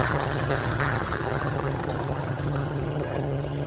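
Room ambience with a low murmur of distant voices and a steady low hum. A run of faint quick clicks sounds in the first half.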